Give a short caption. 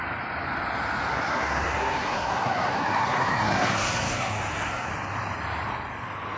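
Road traffic on a busy city street.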